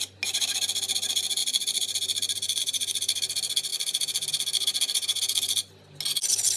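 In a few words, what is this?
whetstone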